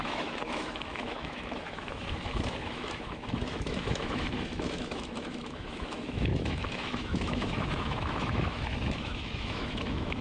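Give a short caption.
Mountain bike rolling fast down a dry dirt singletrack: steady tyre noise over dirt and leaf litter, with the bike rattling and knocking over bumps now and then, under heavy wind rush on the microphone.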